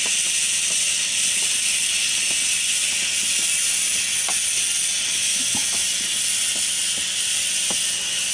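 Small tracked robot rover's gear motors and treads running steadily, with a constant hiss and low hum and scattered irregular light clicks from its drive and sonar-scanning mechanism.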